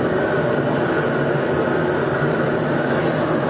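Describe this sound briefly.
Gas-fired cremation furnace running at full burn: a loud, steady rushing noise with a faint low hum underneath, unchanging throughout.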